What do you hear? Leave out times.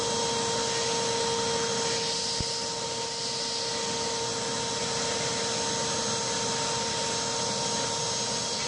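Vacuum cleaner running through its hose with the nozzle drawn over a cat's fur: a steady motor whine over the rush of air, the tone shifting slightly a couple of times as the nozzle moves.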